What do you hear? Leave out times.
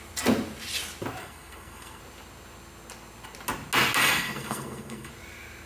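Claw hammer on a timber architrave being nailed to a door jamb.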